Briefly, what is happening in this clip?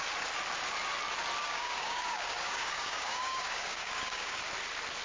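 Studio audience applauding after a joke, with a few whistles over it, slowly dying down.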